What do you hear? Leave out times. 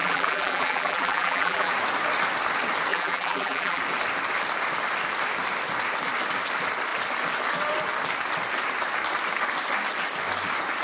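Concert audience applauding, breaking out at once and holding dense and steady.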